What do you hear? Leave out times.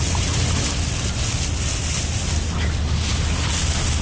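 Dry grass rustling and crackling as Labrador puppies push through it.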